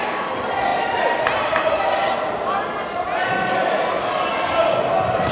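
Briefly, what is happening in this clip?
Coaches and spectators shouting and calling out in a large sports hall during a kickboxing bout.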